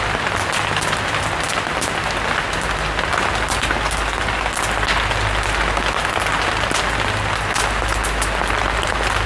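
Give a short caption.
Small campfire, lit with fir resin, crackling over a soft hiss.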